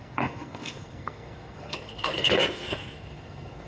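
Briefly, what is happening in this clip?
Light handling sounds on a work mat: a few sharp little clicks and taps.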